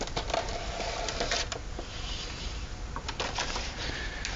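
Clear plastic blister packaging and cardboard box being handled as a figure's tray is slid out of the box: irregular plastic clicks and crinkles, with a short rustle in the middle.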